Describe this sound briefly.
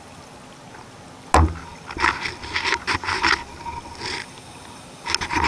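Underwater.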